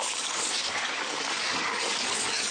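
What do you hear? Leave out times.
Water from a garden hose spray nozzle rushing into a plastic bucket of ice, a steady splashing as the bucket fills with water.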